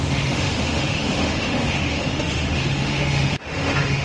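Steady outdoor urban background noise with a low hum, broken by a sudden cut near the end.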